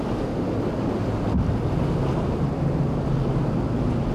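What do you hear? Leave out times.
Rough inlet water and breaking waves, with wind blowing across the microphone and a boat engine droning steadily underneath.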